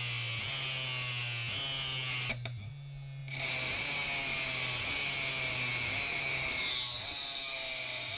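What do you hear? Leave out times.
A 600 W washing-machine motor running at full speed with a screwdriver pressed against its spinning shaft as a brake.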